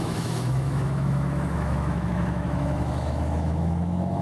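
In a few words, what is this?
fire truck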